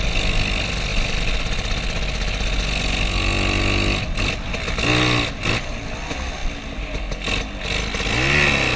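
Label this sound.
scooter engine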